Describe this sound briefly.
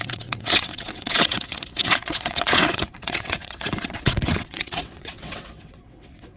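A foil trading-card booster pack being torn open and its wrapper crinkled.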